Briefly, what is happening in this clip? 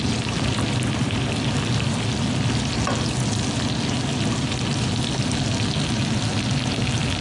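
Shell-on shrimp frying in garlic butter and oil in a skillet, a steady sizzle with small crackling pops as a slotted spatula stirs them, nearly done.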